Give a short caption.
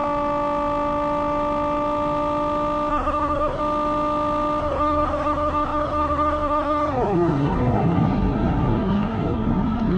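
Hawk Sky RC plane's electric motor and propeller running with a steady, high whine, loud and close as heard from a camera on the plane.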